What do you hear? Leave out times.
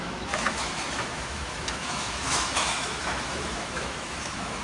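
Mess-hall serving-line clatter: a steady background hum with a few sharp clinks of tongs, dishes and trays on the stainless-steel counters.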